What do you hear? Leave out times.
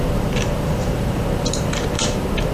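Irregular clicking of a computer mouse and keyboard: scattered single clicks and quick clusters over a steady low hum.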